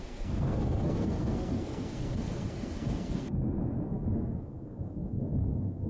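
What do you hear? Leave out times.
Thunder over rain hiss.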